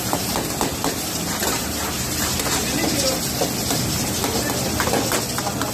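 Chicken karahi sizzling and bubbling in a large metal karahi while a long metal ladle stirs it, scraping and clinking against the pan again and again, in clusters at the start and about five seconds in.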